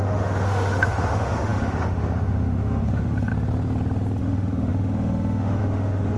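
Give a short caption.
Honda Transalp 650's V-twin engine running at a steady pitch while the motorcycle rides along dirt tracks, under a steady rushing haze of noise, with two brief clicks.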